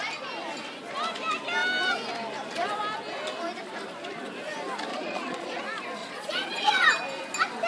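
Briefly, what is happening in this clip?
Spectators' voices chattering over one another.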